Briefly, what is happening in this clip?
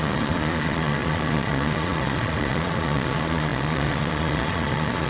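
A compressor running steadily: a constant machine hum with several unchanging tones held above it.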